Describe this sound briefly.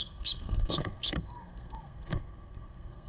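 Short, sharp chirps from house finches at a seed feeder, coming in scattered clusters, with now and then a low flutter of wings as a bird lands or leaves.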